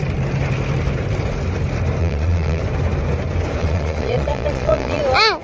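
Steady low rumble inside a car's cabin. Near the end a child's voice makes one short sound that rises and falls in pitch.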